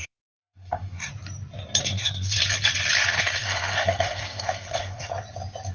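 Hot Kashmiri pink tea (milky noon chai) pouring in a steady stream from a pan into a glass teapot, the splashing pour starting about two seconds in.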